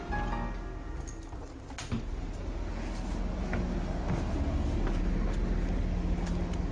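City bus engine running, a steady low rumble, with a sharp click about two seconds in.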